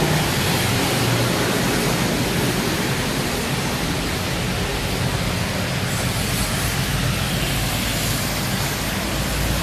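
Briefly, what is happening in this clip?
Vehicle engine and road noise heard from inside the vehicle as it drives.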